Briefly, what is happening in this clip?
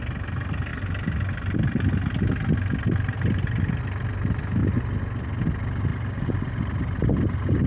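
Two Daihatsu Charade CL61 three-cylinder turbo-diesel engines idling together, with uneven low rumbles over a faint steady high whine.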